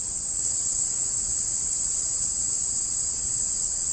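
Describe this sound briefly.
Steady, high-pitched chorus of singing insects, going on without a break.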